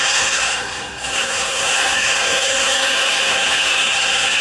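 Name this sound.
sound sculpture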